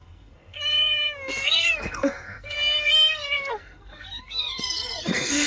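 Domestic cat meowing: about four long, drawn-out meows, each falling in pitch at the end, then a harsher cry near the end.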